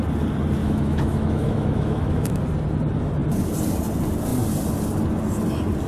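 Tour coach driving on a city road: a steady engine hum and road rumble heard from inside the cabin, with a brief hiss about three and a half seconds in.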